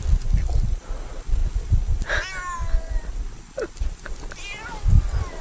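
Cat meowing: a long meow about two seconds in that falls in pitch, and a fainter, shorter one near the end, over a steady low rumble.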